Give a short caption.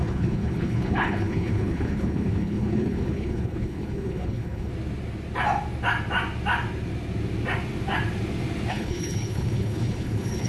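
Honda City's 1.3-litre i-VTEC four-cylinder engine idling steadily after a cold start, heard from inside the cabin.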